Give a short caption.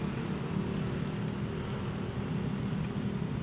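Steady engine rumble with a low hum, its pitch drifting slowly up and down.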